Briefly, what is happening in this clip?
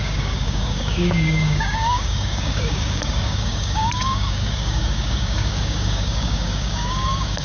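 Scattered short, rising animal calls over a steady low background hum.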